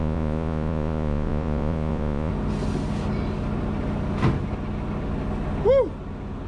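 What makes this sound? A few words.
truck engine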